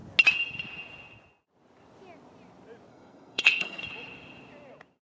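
Metal baseball bat striking pitched balls twice, about three seconds apart, each contact a sharp ping with a short high ring.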